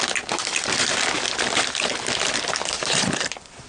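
Foil-lined chip bag crinkling and rustling in a faint, irregular run of small crackles as a chip is fished out of it with foil-capped fingers; it stops about half a second before the end.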